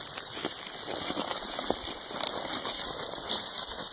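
Footsteps crunching through thin snow and dry grass, a steady crackling rustle with a few sharper snaps.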